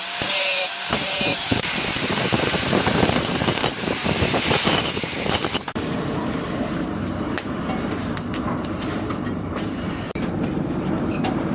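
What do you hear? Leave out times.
Electric angle grinder grinding the steel blade of a machete, a dense high hiss over the steady whine of the motor.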